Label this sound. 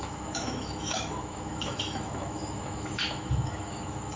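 cutlery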